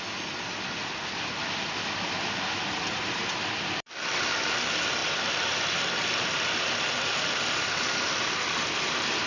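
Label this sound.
sawmill machinery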